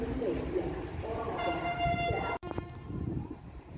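Train rumbling along beside the platform, then a locomotive horn sounds one steady blast of about a second. The horn is cut off abruptly by an edit, after which only wind on the microphone remains.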